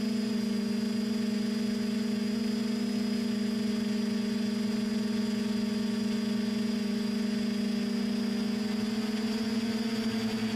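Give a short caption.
DJI F450 quadcopter's motors and propellers humming steadily at one pitch, heard through the camera mounted on the frame.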